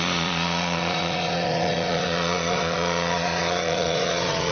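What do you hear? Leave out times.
Small gas engine of a capstan rope winch running steadily at high speed, hauling the rope to pull a tree over.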